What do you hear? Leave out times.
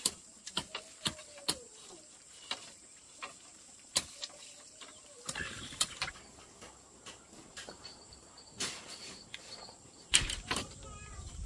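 Irregular knocks and clicks, a few of them sharp, with quieter stretches between.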